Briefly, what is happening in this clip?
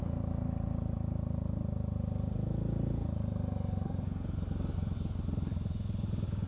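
Motor scooter's small engine running steadily as it is ridden along a street, heard from the rider's seat.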